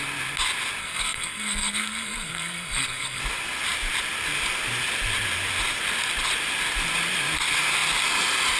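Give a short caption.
Ocean surf washing up the beach, a steady hiss heard through a waterproof GoPro housing, with many irregular sharp knocks from the housing bumping as it swings on its cord around the walker's neck.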